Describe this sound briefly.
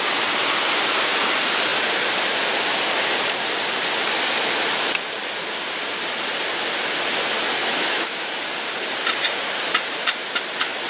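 Steady rushing of a stream.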